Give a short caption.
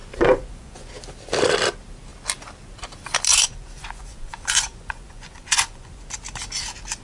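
Fingertips and nails tapping and scratching on a small round plastic case held close to the microphone.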